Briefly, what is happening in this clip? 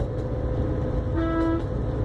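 Miniature park train running along its track, a steady low rumble of wheels and motor heard from aboard.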